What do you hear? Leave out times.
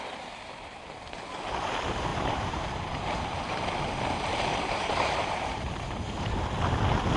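Skis scraping over packed snow in a hiss that swells and fades with each turn.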